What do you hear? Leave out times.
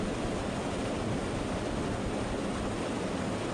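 Loud, steady rushing of a waterfall.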